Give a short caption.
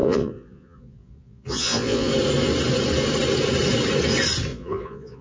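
A few knocks and clatters.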